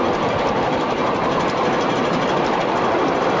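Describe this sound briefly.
Small-gauge railway train running along the track: a steady, rapid clatter from the locomotive and its wheels on the rails, heard from aboard.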